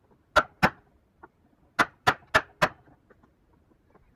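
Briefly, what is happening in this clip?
Ball-peen hammer striking the handle of a wood chisel driven into a small hardwood block, chopping out the waste of a joint by hand.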